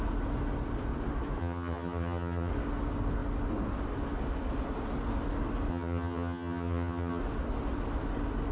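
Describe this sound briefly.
Fishing boat's engine running steadily: a constant drone with an even hum in it, over a haze of wind and water noise.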